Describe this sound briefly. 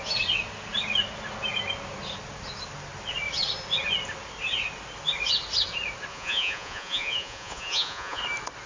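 Backyard songbirds chirping and calling: many short high chirps in quick runs.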